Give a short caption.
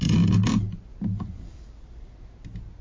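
Handling noise.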